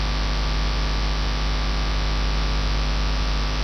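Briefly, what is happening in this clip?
Steady low mains hum and hiss of the recording setup.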